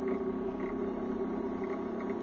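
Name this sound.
stepper motor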